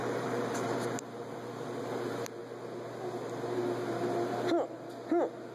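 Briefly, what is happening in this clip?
Steady hum of laundromat machines running, with a couple of sharp knocks from handling.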